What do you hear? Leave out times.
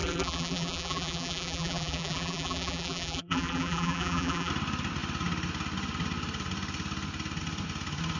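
Small gasoline engine of a Woodland Mills HM122 portable bandsaw mill running steadily.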